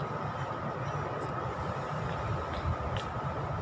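Wind buffeting the microphone outdoors, a low uneven rumble, over a steady faint high hum, with a few light clicks.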